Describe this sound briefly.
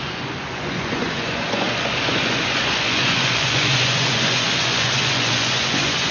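Model trains running on metal track: a steady rushing hiss of wheels rolling over the rails.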